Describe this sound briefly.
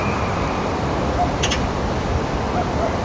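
Steady outdoor background noise, heavy in the low range.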